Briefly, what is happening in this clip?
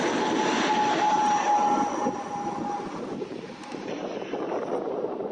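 ATR 72-600's twin turboprop engines at takeoff power as the airliner climbs out past the listener.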